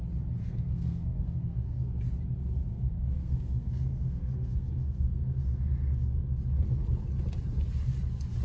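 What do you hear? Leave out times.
Steady low rumble of a pickup truck's engine and tyres, heard from inside the cabin as it drives slowly.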